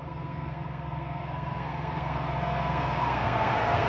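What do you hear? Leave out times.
DB class 218 diesel-hydraulic locomotive hauling a car-carrier train, its diesel engine droning steadily as it approaches.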